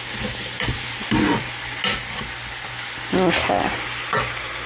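Metal spoon stirring diced apples in a saucepan, with four sharp taps of the spoon against the pan, over a faint steady sizzle of the apples frying in butter.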